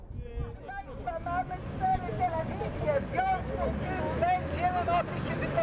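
Speech: a voice talking over a low, steady rumble of street noise.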